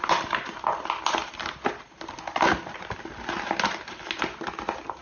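A clear plastic mesh zip file bag crinkling and rustling in the hands as its sides are pressed and its base pushed back out into a pouch. The sound is a run of irregular crackles.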